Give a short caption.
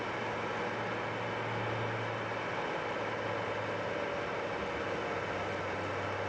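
Cessna floatplane's piston engine and propeller, heard from inside the cockpit, running steadily at low power as it taxis on the water.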